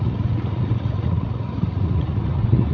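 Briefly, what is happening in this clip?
Motorcycle engine running steadily under way, heard from the moving bike, with road and wind noise.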